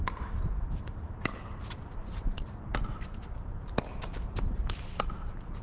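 Pickleball rally: sharp pops of paddles hitting the plastic ball about once a second, with fainter ticks between them, over the low rumble of wind on the microphone.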